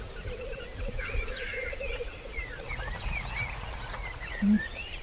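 Black grouse bubbling (rookooing), a low warbling coo that runs for about the first two seconds and then stops, with many short bird chirps and whistles above it throughout.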